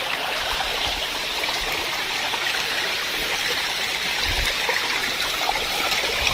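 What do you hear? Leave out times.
Shallow rocky stream flowing steadily over and between stones, an even rushing, trickling wash of water.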